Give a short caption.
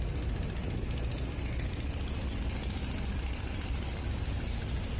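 Car ferry KMP Poncan Moale under way: a steady, loud low rumble of the ship's engines on the open vehicle deck.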